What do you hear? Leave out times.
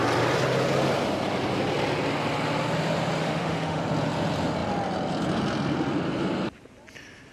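A tracked tank's engine running as the tank drives along a road, with track clatter.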